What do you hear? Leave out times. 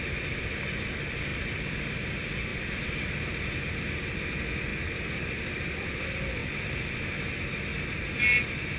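Steady drone of a propeller plane's piston engine with rushing air, heard inside the cabin.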